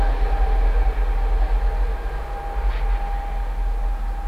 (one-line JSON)
{"title": "enscherange, railroad crossing with gates", "date": "2011-09-13 13:24:00", "description": "At a railroad crossing with gates. The sound of an alarm signal and the closing of the gates then one train passing by - the sound of train hooting in the valley and then another train passing by in the opposite direction.\nEnscherange, Bahnübergang mit Bahnschranken\nEin einem Bahnübergang mit Bahnschranken. Das Geräusch eines Warnsignals und das Schließen der Schranken, dann fährt ein Zug vorbei - das Geräusch des Zugs, der im Tal tutet, dann fährt ein anderer Zug in die entgegengesetzte Richtung vorbei.\nEnscherange, passa à niveau avec barrières\nSur un passage à niveau avec barrières. Le son d’un signal d’alerte et la fermeture des barrières quand un train passe – le bruit du train klaxonnant dans la vallée et ensuite, celui d’un autre train passant dans la direction opposée.", "latitude": "50.00", "longitude": "5.99", "altitude": "320", "timezone": "Europe/Luxembourg"}